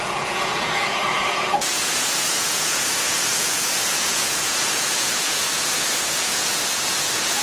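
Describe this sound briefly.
Southern Railway U class steam locomotive 1638 hissing steam.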